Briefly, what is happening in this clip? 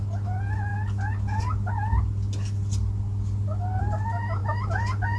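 A chicken calling.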